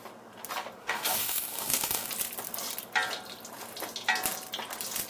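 Cashews frying in hot ghee in a stainless steel kadai, sizzling, while a wooden spatula stirs and scrapes them around the pan with a few light knocks. The sizzle swells about half a second in.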